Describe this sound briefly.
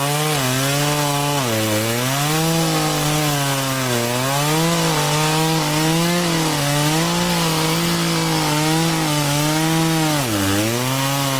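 Gas chainsaw cutting into a felled pine log, its engine pitch sagging again and again as the chain bites into the wood and picking back up between cuts.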